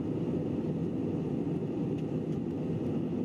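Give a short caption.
Steady low rumble of an Airbus A320-family jet's cabin in flight: engine and airflow noise heard from inside the passenger cabin.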